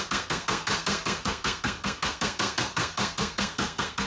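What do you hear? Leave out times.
Meat mallet pounding a split boneless chicken breast flat on a cutting board.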